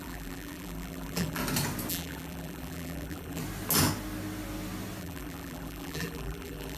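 Handling noises of flower arranging: a few soft rustles and light clicks as flowers and stems are worked into a vase, with one sharp, louder click about three and a half seconds in, over a low steady hum.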